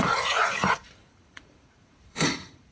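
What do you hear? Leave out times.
A metal spoon stirring thick blended pumpkin soup in a stainless steel pot, scraping and swishing in two spells.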